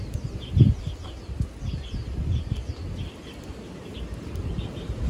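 Small aviary finches giving many short, high, falling chirps, several a second, while feeding. A couple of low thuds stand out, the loudest about half a second in and another near the end.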